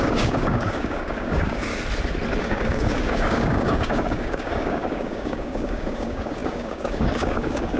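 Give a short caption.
Mountain bike descending a rough singletrack: wind buffeting the action camera's microphone, with tyres running over stones and the bike rattling and knocking over bumps throughout.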